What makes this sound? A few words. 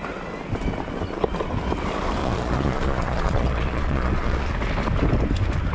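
wind noise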